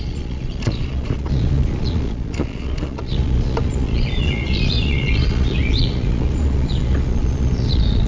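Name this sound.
songbird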